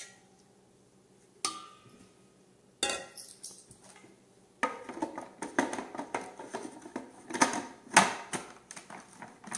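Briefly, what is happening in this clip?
Clattering and knocks as soaked chickpeas and fava beans are tipped from a steel bowl into a food processor and its lid and pusher are fitted.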